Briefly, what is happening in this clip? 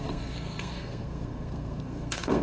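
Small sharp clicks and taps of a smartphone being taken apart by hand, plastic parts and a precision screwdriver knocking together, spaced out over a quiet room.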